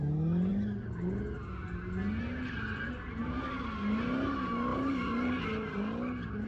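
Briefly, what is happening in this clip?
Chevrolet Corvette V8 revving hard while its rear tyres squeal and smoke through donuts.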